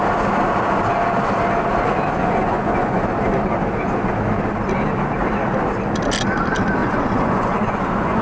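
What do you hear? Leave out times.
Steady engine and road noise of a truck cruising at highway speed, heard from inside its cab, with a constant low drone.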